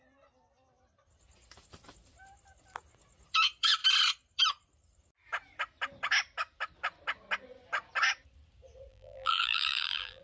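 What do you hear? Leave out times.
Chickens.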